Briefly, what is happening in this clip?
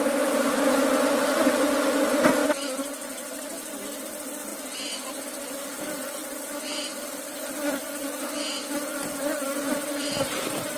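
Many honeybees buzzing together, a steady low hum.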